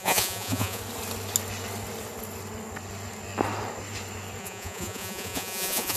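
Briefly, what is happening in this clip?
Dwarf honeybees buzzing in a steady hum around their small disturbed comb.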